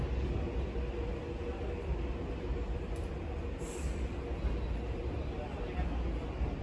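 Underground railway station platform: a steady low rumble and hum of a train in the subway tunnel, with a brief high hiss about three and a half seconds in and people talking.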